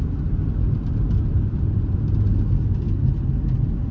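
Steady low rumble of a moving vehicle heard from inside the cabin, with a faint steady hum under it.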